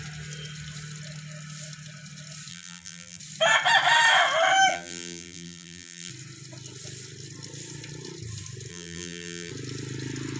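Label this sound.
rooster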